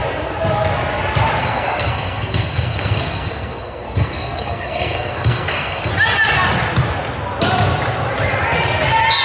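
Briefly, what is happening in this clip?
Indoor volleyball play in a reverberant gymnasium: players and spectators calling out and cheering.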